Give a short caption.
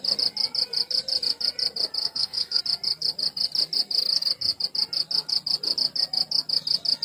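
Crickets chirping.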